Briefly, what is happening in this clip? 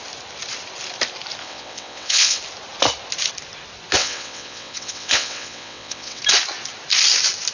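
Hatchet blows on a dead pine trunk: about a dozen sharp, irregularly spaced chops.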